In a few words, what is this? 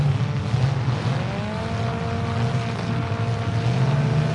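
car engine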